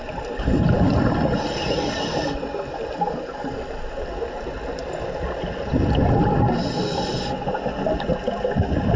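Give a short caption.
Scuba regulator breathing heard underwater.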